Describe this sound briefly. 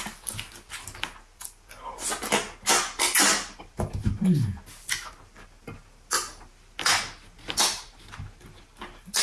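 Wet mouth sounds of someone eating fufu and okra soup by hand: lip smacks, sucking and chewing clicks, dozens of them at an uneven pace.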